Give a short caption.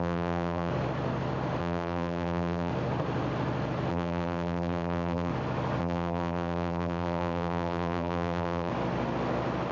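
Ilyushin Il-14's Shvetsov ASh-82T fourteen-cylinder radial piston engine running on the ground with its cowlings removed, turning its propeller.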